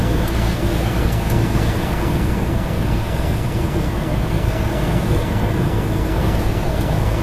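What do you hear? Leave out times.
Truck engine and road noise heard from inside the cab while cruising steadily on a highway.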